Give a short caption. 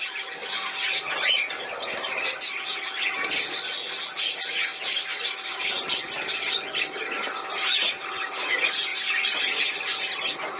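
Budgerigars chattering and squawking continuously, with the splash of a small fountain jet in a water bowl as the birds bathe.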